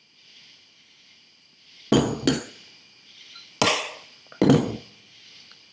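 Metal turbocharger turbine wheels on their shafts being set down on a hard surface: four sharp clunks with a short metallic ring, the first two close together about one and a half seconds in, then two more about a second apart, and a light tap near the end.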